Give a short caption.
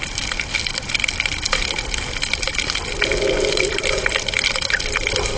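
Underwater sound on a coral reef: a steady crackle of short clicks.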